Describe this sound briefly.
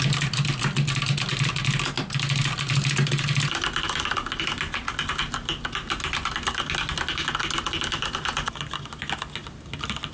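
Fast typing on a succession of keyboards.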